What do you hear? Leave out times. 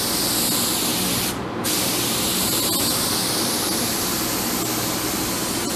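HVLP spray gun hissing steadily as it sprays pre-catalysed lacquer, with a steady low hum underneath.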